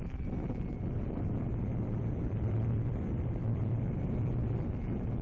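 RC flying wing's motor and propeller droning steadily, heard from on board under heavy wind rush on the microphone; the drone grows louder for a stretch in the middle.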